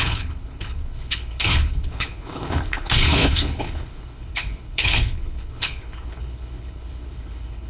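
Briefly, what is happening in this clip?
Metal clicks and clacks from a mortise gate lock being worked: lever handle and key turned, latch and bolt snapping in and out, and the steel gate knocking against its frame.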